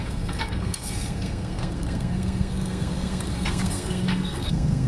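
A steel spatula scraping and tapping on a flat iron tawa as kulchas are pressed and turned, with a few separate scrapes over a steady low hum.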